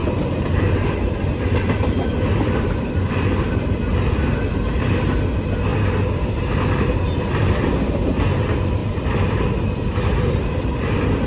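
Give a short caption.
Empty covered grain hopper cars of a long freight train rolling past: a steady rumble with the wheels clicking over rail joints at a regular beat, and a thin steady whine above it.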